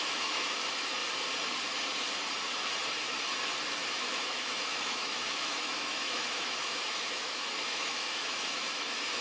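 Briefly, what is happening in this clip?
Sound installation of 1944 prepared DC motors, each working a wire against an 8 cm metal disc on black MDF panels. Together the hundreds of discs make a dense, steady rattling hiss of countless tiny metal clicks, mostly high in pitch with little low end.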